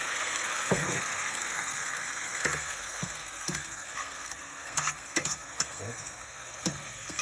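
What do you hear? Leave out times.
Green beans sizzling in a stainless steel skillet just after a splash of white wine is added.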